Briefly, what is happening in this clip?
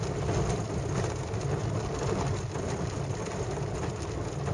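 A car rolling slowly over a rough gravel road, its tyres crunching and crackling on loose stones over a low rumble from the car.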